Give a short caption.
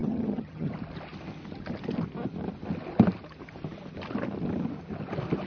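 Oars of an inflatable rowing boat being pulled through choppy water: irregular splashing and sloshing with scattered knocks.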